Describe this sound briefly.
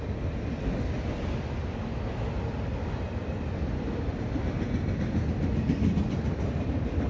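Freight train of autorack cars rolling past at speed: a steady rumble with wheels clattering over the rail joints.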